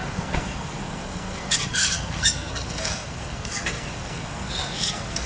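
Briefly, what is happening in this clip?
Nanday parakeet chattering in short, harsh notes.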